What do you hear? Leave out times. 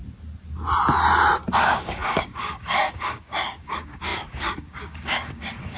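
A person making animal noises with their mouth.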